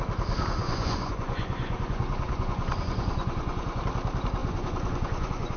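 Royal Enfield Bullet 350's single-cylinder engine running at a steady pace as the motorcycle rides a rough dirt road, a dense low pulsing throughout.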